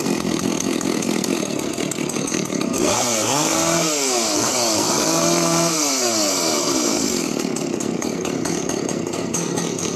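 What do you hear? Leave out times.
Husqvarna 285CD two-stroke chainsaw running with no load, idling steadily and revved up several times. Each rev sweeps up to a high scream, holds briefly, and falls back to idle.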